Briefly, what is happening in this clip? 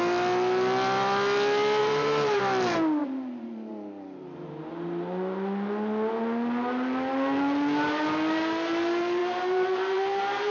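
Porsche 911 GT3 (991.2) with a naturally aspirated 4.0-litre flat-six and a JCR titanium exhaust, making three full-throttle dyno pulls.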